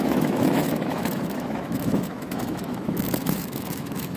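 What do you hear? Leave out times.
Ride noise from an electric scooter: wind and tyre rumble over paving.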